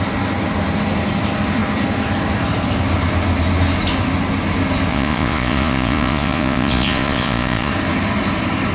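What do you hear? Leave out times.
Lovebirds giving a handful of short, high chirps, spread unevenly through the stretch, over a steady low hum.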